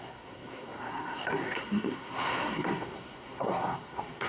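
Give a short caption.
Scattered light clicks and taps on a glass baking dish as a hand handles cut squares of firm jelly cake, with soft rubbing sounds in between.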